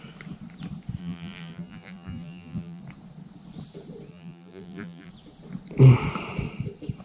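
Light scattered knocks and clicks of tackle and gear being handled in an aluminium jon boat, with one louder thump about six seconds in.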